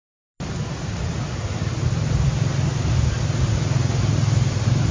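Steady hiss-like background noise with a low rumble underneath, broken by a half-second dropout to silence just after the start.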